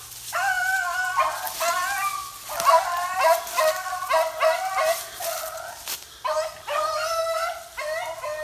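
Several hounds baying on a track: a run of drawn-out bawls, one after another and at times overlapping at different pitches.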